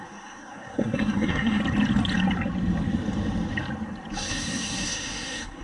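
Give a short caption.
Scuba diver breathing through a regulator underwater.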